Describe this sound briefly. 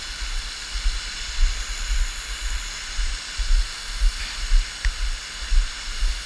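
Wind buffeting the camera microphone in uneven gusts, over a steady hiss of running water.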